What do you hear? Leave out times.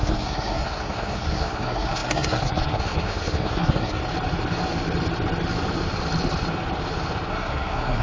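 Golf cart running along with a steady hum.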